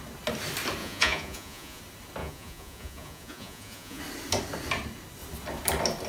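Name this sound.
bar clamp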